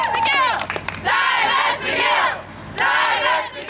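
A crowd of protesters cheering and shouting together, surging loudest about a second in and again near three seconds.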